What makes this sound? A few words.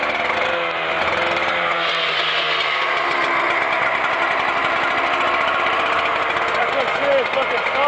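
cut-off saw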